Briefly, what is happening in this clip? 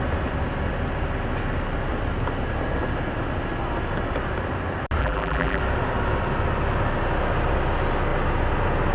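Kobelco hydraulic excavator's diesel engine running steadily under load as it swings and lowers a precast concrete box culvert section slung from its bucket.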